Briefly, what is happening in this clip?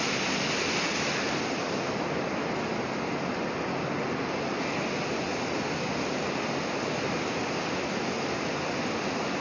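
Steady rushing noise of a full-scale office-cubicle fire test, with the workstation burning while the heptane spray burner and the lab's exhaust hood run.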